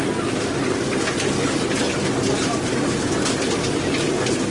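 Steady low rumbling noise with a few faint knocks and clicks as a skinned chicken is handled on a wooden chopping block.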